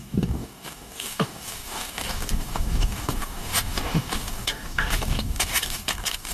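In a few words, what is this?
digging tools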